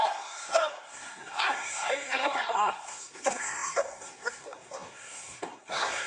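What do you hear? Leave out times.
Several men talking over one another and laughing, in lively group chatter with no single clear voice.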